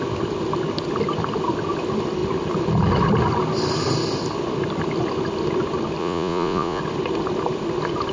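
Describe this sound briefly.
Scuba diver breathing through a regulator underwater: a hissing inhale.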